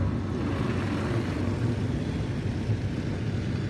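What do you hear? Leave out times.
Istobal car wash running over the car, heard from inside the cabin.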